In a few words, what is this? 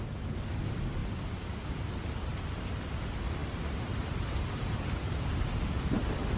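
thunderstorm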